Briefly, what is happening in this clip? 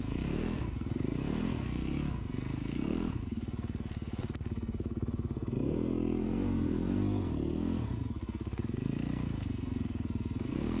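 Dirt bike engine comes in loud.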